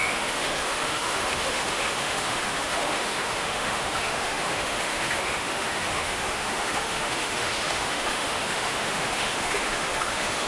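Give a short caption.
Steady rush of flowing water, with small splashes standing out now and then.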